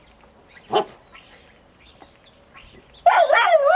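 Ten-week-old Alaskan Malamute puppy vocalising at an unfamiliar pig's ear chew. It gives one short yip, then near the end a loud, wavering, whining howl that slides down in pitch at its close.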